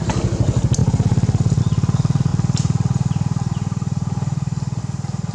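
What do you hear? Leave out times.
Engine of a passing motor vehicle.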